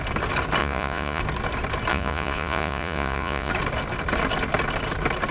Soundscapes > Nature
The sound of the rain on the window positioned on the roof of the house